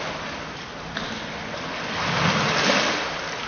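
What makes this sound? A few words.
water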